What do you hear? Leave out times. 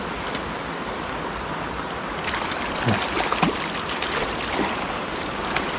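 Steady rush of running water from the creek.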